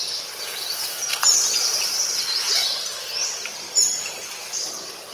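Outdoor woodland ambience with birds chirping: short, high calls that rise and fall, repeating every second or so over a steady background hiss, with one sharp click about three and a half seconds in.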